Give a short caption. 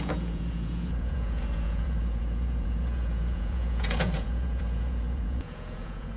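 Crawler excavator's diesel engine running steadily with a deep drone.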